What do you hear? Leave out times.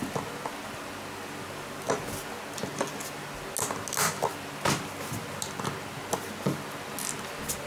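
Small plastic Lego bricks clicking and snapping as fingers press them onto a mini train model: scattered, irregular clicks.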